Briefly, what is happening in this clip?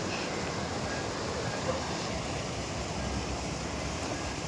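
Mountain stream rushing over boulders and through small rapids: a steady hiss of flowing water, with wind buffeting the microphone as a low rumble.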